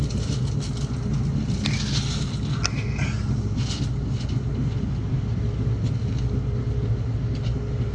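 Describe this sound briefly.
Amtrak Cascades passenger train running along the track.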